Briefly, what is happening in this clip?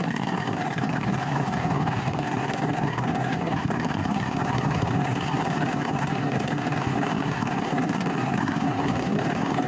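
Junior dragster single-cylinder engines idling steadily.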